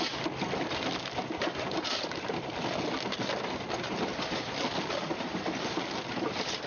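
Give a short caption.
Engine-driven stone crusher breaking up bricks, a continuous crunching rattle.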